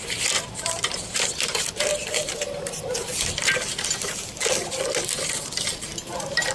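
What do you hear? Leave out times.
Irregular small clicks, taps and rubbing from gloved hands handling a coaxial drop cable and its fittings while tying it off.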